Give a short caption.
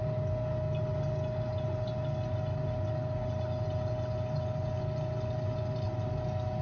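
Fume hood exhaust fan running steadily.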